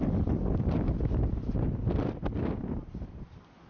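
Wind buffeting the microphone: a heavy low rumble that eases off about three seconds in, with a few brief rustles around two seconds in.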